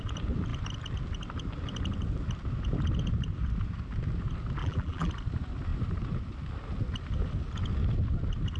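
Wind buffeting the microphone: an uneven low rumble, with short, high, repeated squeaks scattered through it.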